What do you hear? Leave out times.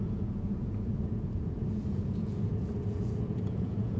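Steady low rumble inside a car's cabin.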